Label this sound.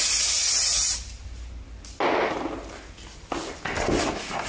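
spray can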